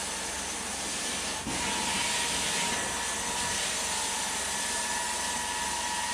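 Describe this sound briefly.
Carpet-cleaning extraction wand pulled across carpet.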